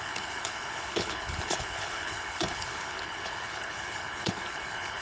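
Tomahawk chopping into a pumpkin on a log: four sharp chops, spaced about one and a half to two seconds apart, with a fainter knock between the second and third.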